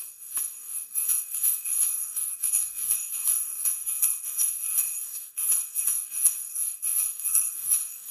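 Sleigh bells jingling in a quick, steady shaking rhythm, starting suddenly.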